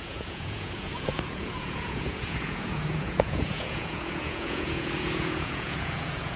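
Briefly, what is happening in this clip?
Road traffic passing below on wet pavement: a steady rush of tyres and engines.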